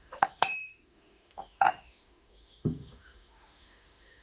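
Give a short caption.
Aluminium parts of a Luxa Express stovetop moka pot clinking and knocking as they are handled.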